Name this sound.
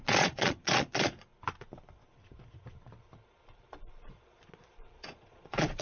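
power driver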